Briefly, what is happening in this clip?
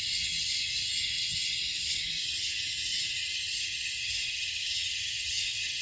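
Steady, high-pitched insect chorus buzzing without a break, with a few faint low knocks of handling.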